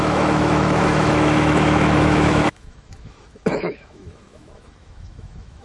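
Loud, steady motor noise with a low hum that cuts off abruptly about two seconds in, then a single shotgun shot about a second later over open water.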